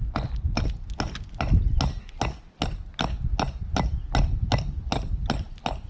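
Scutch hammer chipping at the cut edge of a concrete block, a quick steady run of sharp taps about two and a half a second with a brief pause midway, knocking off the rough bits left sticking out after the block was split.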